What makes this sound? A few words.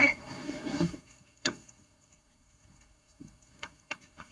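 voice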